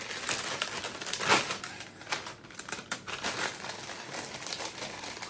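Plastic snack bag of bhujia sev crinkling and rustling as it is handled, a dense, irregular run of small crackles.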